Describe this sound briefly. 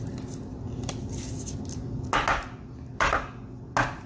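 Trading cards and a hard plastic magnetic card holder being handled.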